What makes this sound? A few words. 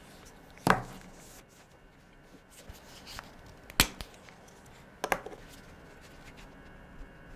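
marker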